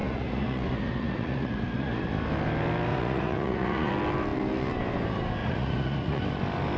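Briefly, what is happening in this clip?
Single-cylinder four-stroke pit bike engine heard from on the bike, revving up and down repeatedly as it is ridden hard through corners and gear changes.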